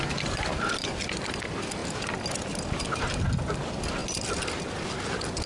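Climbing hardware clinking: carabiners and cams on a climber's harness rattle and tick in short clicks as he moves up rock, with scuffs and a dull thump a little before three and a half seconds in, over a steady hiss.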